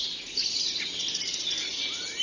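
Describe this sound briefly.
A Eurasian wren giving rapid, high-pitched scolding alarm calls, the sign of an agitated bird.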